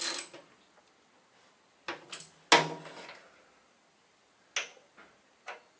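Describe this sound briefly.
Hand ratchet clicking in short, irregular runs as bolts on a TriPac APU are snugged down by hand, giving them the final tightening that an air wrench doesn't reach.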